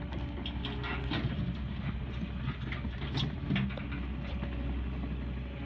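Engine of a compact tracked skid-steer loader running steadily as it creeps down a dirt trail carrying logs on a fork attachment, with scattered clicks and knocks over the hum.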